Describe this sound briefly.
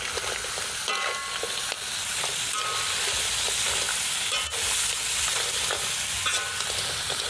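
Crabs sizzling as they fry in a metal wok, a steady hiss.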